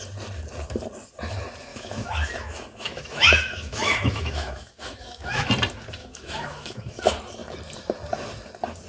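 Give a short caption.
Newborn puppies squealing and whimpering.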